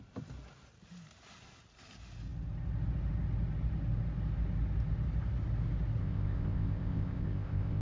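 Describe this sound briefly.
Jeep engine running at low speed on a rocky dirt trail, heard from inside the vehicle as a steady low rumble.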